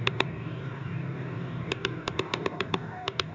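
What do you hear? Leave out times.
Buttons on a Husqvarna Automower 315 robotic mower's keypad being pressed, giving short sharp clicks, often several in quick succession, with pauses between runs.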